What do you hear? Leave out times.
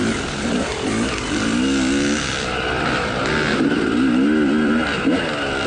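Big-bore Yamaha YZ two-stroke dirt bike engine (YZ295/YZ300) revving up and down again and again as the throttle is worked through tight single track.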